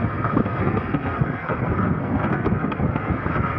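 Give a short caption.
Fire vehicle driving along a road: a steady rumble of engine and road noise, heard from on board.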